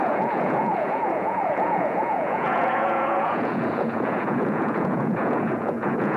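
A siren wailing up and down about twice a second over loud crash and engine noise, giving way about two and a half seconds in to a brief steady horn-like tone, then dense noise with scattered knocks from cars crashing and tumbling.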